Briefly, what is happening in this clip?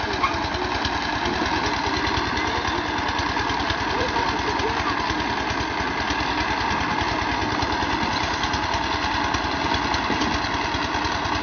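Small engine of a portable drum concrete mixer running steadily as it turns the drum, mixing concrete.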